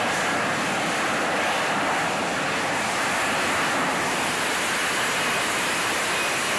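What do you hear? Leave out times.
F-35B's jet engine and lift fan running at high thrust in a hover for a vertical landing: a steady, loud jet noise.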